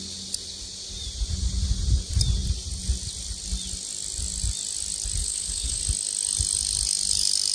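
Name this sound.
insects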